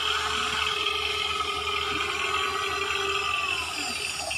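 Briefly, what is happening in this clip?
Electric gear motors of a Huina 1593 remote-control excavator whining in short runs that rise in pitch, hold and drop away as it swings its cab and raises its boom.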